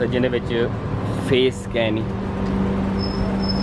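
Street traffic: a steady low engine hum from road vehicles, with a man talking in short snatches over it.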